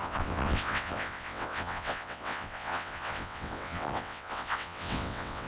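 A hooked largemouth bass splashing and thrashing at the surface beside a bass boat in the rain, heard as irregular splashes, ticks and taps over a light steady hiss of rain.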